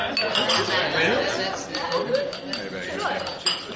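Dinner-party ambience: a crowd of people chattering, with several sharp clinks of glasses and cutlery against dishes.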